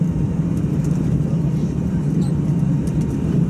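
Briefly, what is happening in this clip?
Steady low rumble inside an Airbus A320's cabin as it taxis on idling jet engines.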